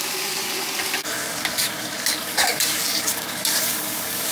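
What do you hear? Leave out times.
Food sizzling in a steel wok as it is stir-fried, over a steady hum.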